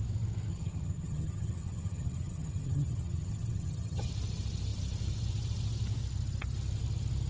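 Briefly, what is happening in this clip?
Summer insect chorus at a pond.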